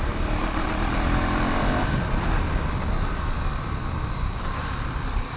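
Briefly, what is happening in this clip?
KTM Duke 390 single-cylinder engine and exhaust under way, the exhaust note climbing in pitch several times as the throttle is opened and dropping back between the runs.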